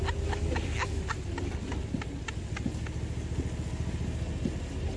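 Vehicle engine running with a steady low rumble, with a run of sharp clicks and knocks over the first three seconds or so.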